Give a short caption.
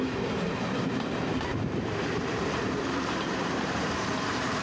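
Class 127/114 hybrid diesel multiple unit approaching and running close past.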